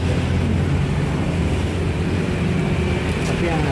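Steady low hum and rumble of background noise, with a voice beginning near the end.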